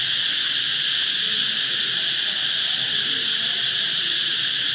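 Steady, even hiss with no change in level, and faint voices in the background.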